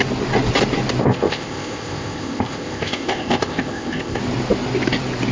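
Light, irregular clicks and taps of a screwdriver and the plastic parts of a LiteBeam 5AC Gen2 dish being handled during assembly, over a steady low hum.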